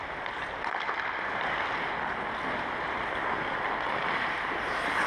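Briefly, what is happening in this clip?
Ice hockey practice on the rink: a steady scraping hiss of skates on the ice.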